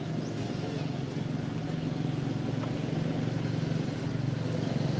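Steady low hum of an idling engine, with a faint short high chirp about half a second in.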